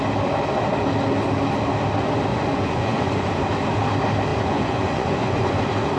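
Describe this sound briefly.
Indian Railways ICF passenger coaches running at speed: steady wheel-and-track noise with occasional clicks over rail joints.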